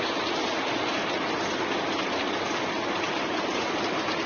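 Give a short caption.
Automatic chewing gum wrapping machine running at speed, its rotary wrapping head giving a steady, rapid mechanical clatter.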